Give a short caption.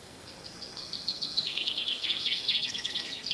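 Small songbird singing faintly in the trees.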